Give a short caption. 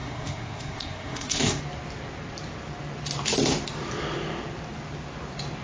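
Nickels clinking as they are set down one at a time onto a pile of coins.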